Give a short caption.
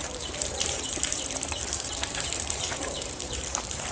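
Close-miked eating sounds: chewing and wet mouth smacks, and fingers squishing curry-soaked rice on a banana leaf, heard as many small irregular clicks over a steady high hiss.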